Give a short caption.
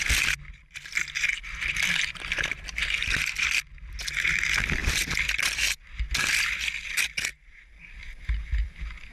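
A snowboard sliding over snow, with wind buffeting a helmet-mounted action camera's microphone as a low rumble.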